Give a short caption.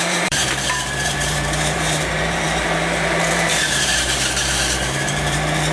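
Electric centrifugal juicer running as watermelon chunks are pressed down its feed chute, its motor hum dipping in pitch and recovering several times.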